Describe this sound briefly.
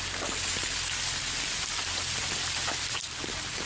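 Steady rain falling, with many individual drops tapping close by, a few of them sharper and louder than the rest.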